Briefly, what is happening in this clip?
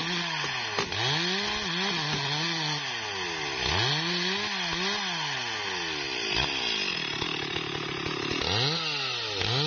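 STIHL MS 382 two-stroke chainsaw cutting through a large felled tree trunk, its engine pitch dipping and climbing again and again as the chain bites and frees.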